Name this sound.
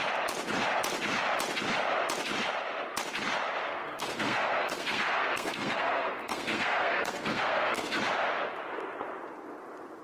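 rifle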